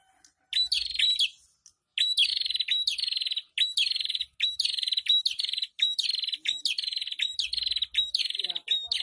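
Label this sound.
songbird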